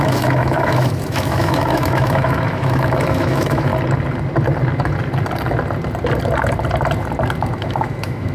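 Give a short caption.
Beetroot juice streaming from an electric juicer's spout and filling a container, over the juicer motor's steady hum.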